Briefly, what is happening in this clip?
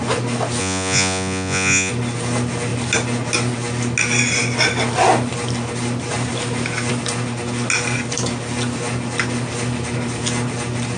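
Metal fork clinking and scraping against a plate in scattered short taps while eating, over a steady low hum.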